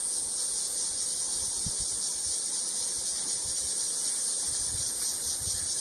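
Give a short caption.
Insect chorus: a steady, high-pitched shrilling with a fast, even pulse.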